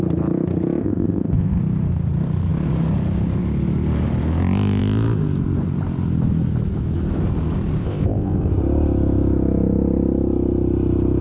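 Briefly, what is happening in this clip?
Sport quad's engine running under way on a trail ride.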